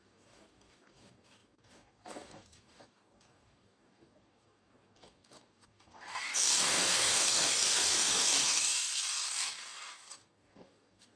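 Compound miter saw starting up about six and a half seconds in and its blade cutting through a softwood board for about three seconds, then the noise dies away. Before that, a few light knocks from the board being set against the fence.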